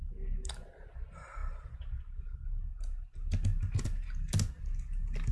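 A few scattered clicks, then a run of computer keyboard typing from about three seconds in.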